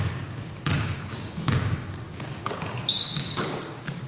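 A basketball bouncing irregularly on a hardwood gym floor, with sneakers squeaking sharply during play, the loudest squeaks a little past two and a half seconds in. Each bounce rings on in the big hall.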